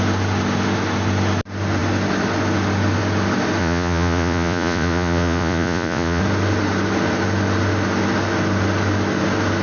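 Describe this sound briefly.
Steady mechanical hum: a low drone with several constant tones over an even haze.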